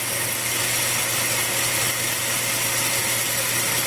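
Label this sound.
lathe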